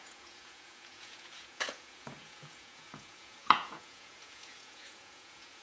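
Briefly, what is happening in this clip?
Kitchen knife knocking on a wooden chopping board as bell peppers are cut and cored: about a dozen short, sharp knocks at irregular intervals, a few much louder than the rest.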